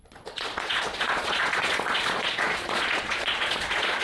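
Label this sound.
applause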